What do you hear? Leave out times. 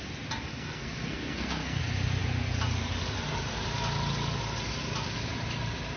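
Rain falling on a wet street, with scattered sharp ticks of drops near the microphone, and a motorbike engine passing.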